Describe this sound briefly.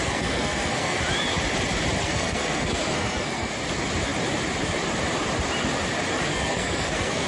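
Ocean surf breaking and washing up a sandy beach, a steady rush with gusts of wind on the microphone.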